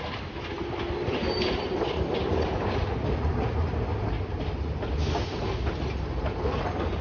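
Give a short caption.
Hiroshima Electric Railway streetcars running on street track: steady low wheel rumble with clicking over rail joints and crossings, and a faint held tone from the tram that comes and goes.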